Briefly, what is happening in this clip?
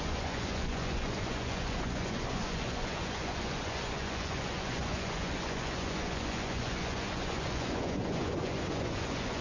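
Heavy rain falling steadily.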